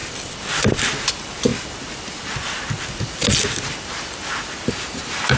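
Three sharp knocks a couple of seconds apart, with a few fainter clicks between them.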